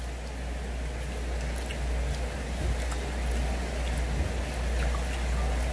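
Steady low hum under an even rushing background noise, with a few faint ticks and no clear event.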